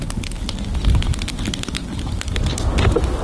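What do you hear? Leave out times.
Wood campfire crackling, with many irregular sharp pops and snaps.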